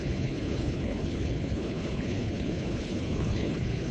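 Steady wind noise rumbling over the microphone, with no distinct events.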